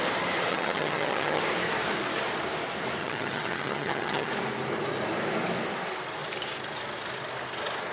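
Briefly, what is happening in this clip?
Combo motor cruiser under way close by.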